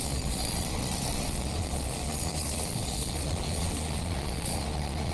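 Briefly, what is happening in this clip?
A train rolling past on the rails with a steady low rumble of wheels and track, and faint high wheel squeals now and then.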